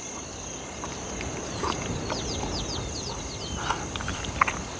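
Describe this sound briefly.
Rainforest ambience: a steady high insect drone with many short, repeated falling chirps and a few brief sharp animal calls.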